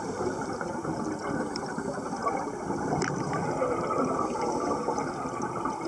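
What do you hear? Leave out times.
Underwater scuba breathing through a regulator.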